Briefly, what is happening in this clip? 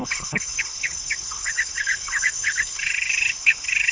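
Woodland ambience: a steady high-pitched insect trill.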